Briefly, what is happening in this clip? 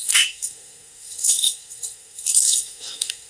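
T30 screwdriver tightening a small bolt on a BMW N42 Valvetronic assembly.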